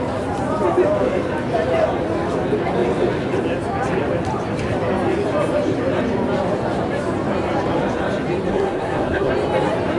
Soundscapes > Other
parents' meeting at a school
A parents' meeting at their children's school on a Friday evening in Lyon. Recorded with a ZOOM H4N pro
child, professor